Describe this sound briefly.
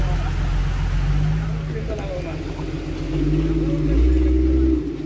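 Jeep Cherokee XJ engine running low and steady as it crawls through a deep muddy rut.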